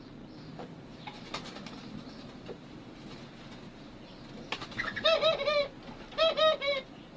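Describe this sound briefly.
Captive doves calling as they feed.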